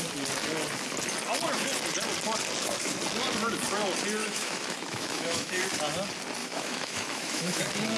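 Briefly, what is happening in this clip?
Indistinct voices of riders talking, with irregular clicks and crackles from horses walking on the trail.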